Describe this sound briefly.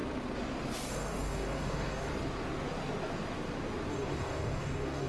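Town-centre street traffic with a double-decker bus's diesel engine running close by, and passers-by talking.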